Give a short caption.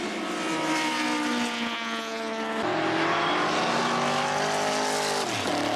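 Racing car engines at full throttle passing the camera. Each engine note climbs as the car accelerates and drops as it passes, with breaks where it shifts gear. The sound jumps abruptly to a different car several times.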